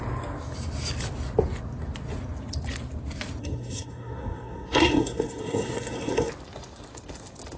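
Beaten egg poured into a nonstick pan of simmering bitter melon slices, then stirred with a wooden spatula: wet bubbling and scraping, with one sharp knock of the spatula against the pan a little past halfway. A low steady hum runs under the first half.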